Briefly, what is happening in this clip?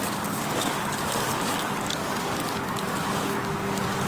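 Trikke carving scooter rolling on asphalt close by.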